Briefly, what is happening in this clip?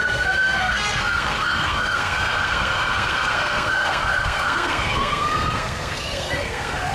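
A siren wailing.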